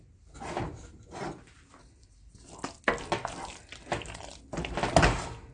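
Wooden churner (mathu) stirring and mashing thick cooked jackfruit in a metal pot: irregular, soft strokes of the mash, with a few sharper knocks of the wood against the pot in the second half.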